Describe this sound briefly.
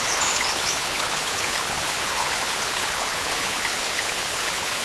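Small woodland stream trickling and babbling over rocks, faint and steady, with scattered small plinks of water.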